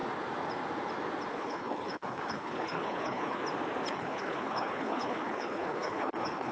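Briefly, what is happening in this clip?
Steady rushing noise.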